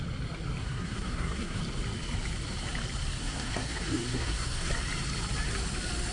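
Steady outdoor street ambience: a low rumble with a noisy hiss and faint voices in the background.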